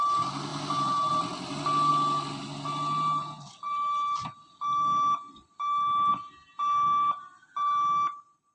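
Level-crossing warning buzzer beeping in a steady high tone while the boom barriers lift, nine half-second beeps about once a second, then stopping. A low hum runs under the first few beeps.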